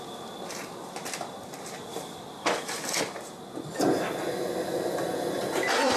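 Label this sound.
car exhaust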